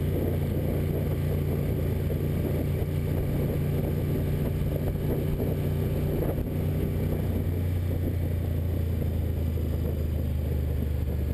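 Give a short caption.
Ducati 900FE's air-cooled L-twin engine running at a steady cruising speed, a low, even note that holds the same pitch throughout.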